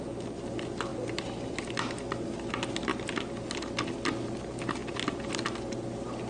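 Screwdriver turning a screw out of the plastic standoff on a ClineFinder probe housing: a run of light, irregular clicks and ticks, with one sharper click near the end.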